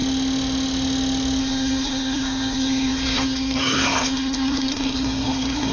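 A spinning rod and reel being grabbed and handled, a brief rustle about three seconds in, followed by a run of quick light clicks from the reel, over a steady low hum.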